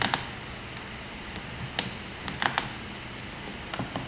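Computer keyboard keys clicking in a few short clusters: several quick keystrokes near the start, one around two seconds in and a short burst soon after, as lines of code are copied and pasted.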